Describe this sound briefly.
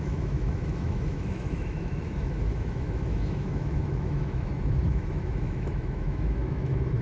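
Steady low road noise heard inside a moving car's cabin: engine and tyres running as the car drives along.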